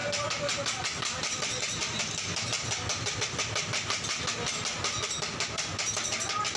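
Two metal spatulas striking a large tawa in a fast, steady rhythm, several strikes a second, as chicken liver is chopped and stirred in sizzling oil.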